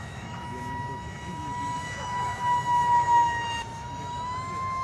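Small brushless motor and propeller of an RC plane whining at a steady high pitch in flight, swelling louder about halfway through and rising slightly in pitch at the very end.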